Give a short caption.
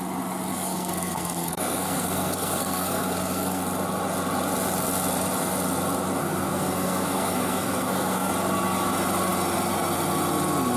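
Kubota L4508VN tractor's V2203 four-cylinder direct-injection diesel running steadily under load as it drives a tiller through a flooded field.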